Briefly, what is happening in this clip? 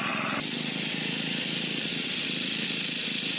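Small engines of push rotary lawn mowers running steadily while cutting grass.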